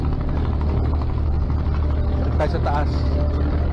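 A creek boat's engine running with a steady low drone under way, with people's voices heard briefly near the middle.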